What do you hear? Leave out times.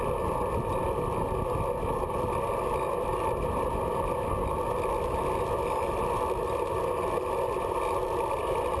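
Steady rush of wind and road noise on the microphone of a camera mounted on a moving bicycle.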